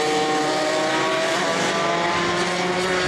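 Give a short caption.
A pack of two-stroke racing kart engines running hard, several overlapping engine notes rising and falling in pitch as the karts accelerate and lift off.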